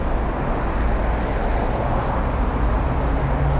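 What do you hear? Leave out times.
Steady road traffic noise from passing cars.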